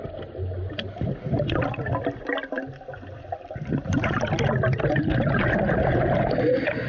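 Water gurgling and bubbling, fuller and louder from about three and a half seconds in until shortly before the end.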